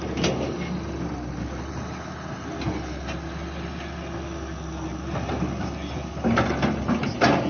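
Diesel engine of a Hitachi wheeled excavator running steadily, with sharp knocks and clatter building near the end.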